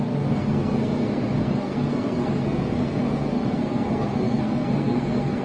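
Steady room tone: a low, even hum under a hiss, with no sudden sounds.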